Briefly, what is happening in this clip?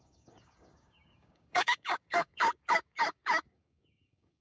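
Turkey yelping.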